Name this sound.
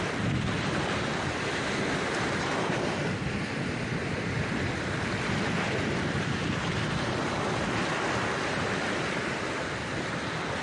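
ocean waves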